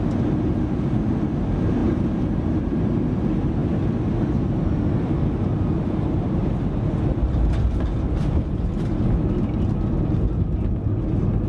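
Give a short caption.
Cabin noise of an Airbus A320 landing, heard from a window seat over the wing.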